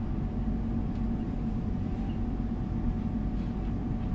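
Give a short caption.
Steady low rumble of a commercial kitchen's gas range.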